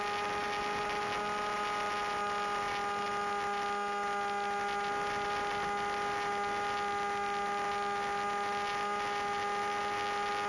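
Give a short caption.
Electric motor and propeller of an AXN Floater foam plane whining in flight, heard from its onboard camera with rushing air.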